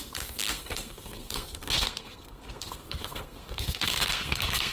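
Clear protective plastic film being peeled off a new iPad and crinkling in the hands: irregular crackles that become a dense, continuous crinkling about four seconds in.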